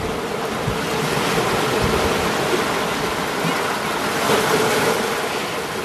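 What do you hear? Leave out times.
Ocean surf: waves breaking and washing up a sandy beach.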